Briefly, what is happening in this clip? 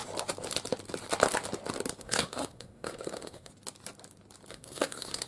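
Clear plastic cellophane packaging crinkling and crackling as a pack of scrapbook papers is handled and slid out of it, with some paper rustling.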